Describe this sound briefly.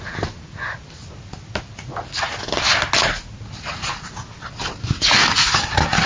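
Pages of a large album photo book being turned one after another: repeated paper swishes and rustles with small sharp clicks.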